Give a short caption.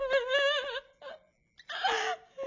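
A woman laughing in several long bouts with a wavering, shaking pitch and short breaks between them.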